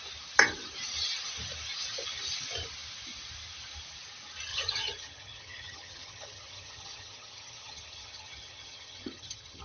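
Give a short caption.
Buttermilk and gram-flour kadhi mixture hissing in a hot iron kadhai.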